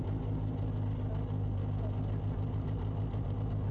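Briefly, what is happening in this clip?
Ford Fiesta rallycross car's turbocharged four-cylinder engine idling steadily, heard from inside the stripped cockpit.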